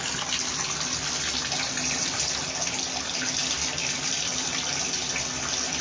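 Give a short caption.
Bathtub spout running hot water hard into the tub and down the drain, a steady rush, flushing brown sediment and debris out of the hot water line.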